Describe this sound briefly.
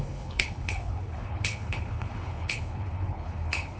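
A series of seven or so sharp clicks at uneven intervals.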